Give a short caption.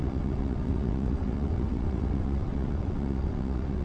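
Steady low rumble of airflow and engines heard inside the flight deck of an Airbus A340-300 on approach, unchanging throughout, with a faint high steady whine above it.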